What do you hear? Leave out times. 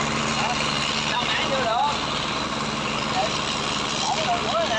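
Crane truck engine running steadily at low revs.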